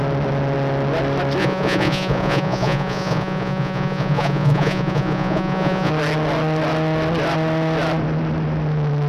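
VW Jetta Mk2 race car's engine heard from inside the cabin, held at steady high revs with sharp knocks and rattles throughout. Its pitch drops near the end as it comes off the throttle.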